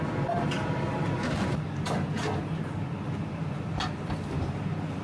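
A few scattered clicks and knocks, like utensils or a drawer being handled, over a steady background hum.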